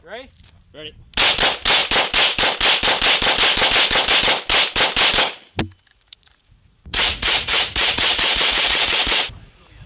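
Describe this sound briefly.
Kriss Vector CRB pistol-caliber carbine firing rapid strings of shots.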